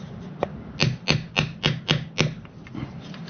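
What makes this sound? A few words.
metal tapping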